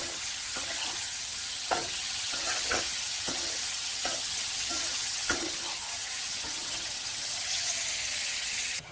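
Chicken liver pieces sizzling in hot oil in a frying pan while a steel spatula stirs them, with irregular scrapes and knocks of the spatula against the pan. The sizzling cuts off suddenly near the end.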